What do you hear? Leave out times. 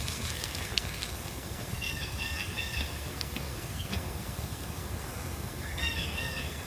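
Raccoon up a tree chittering.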